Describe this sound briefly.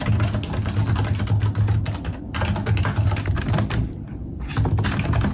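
Typing on a computer keyboard: quick, irregular key clicks in four bursts separated by short pauses.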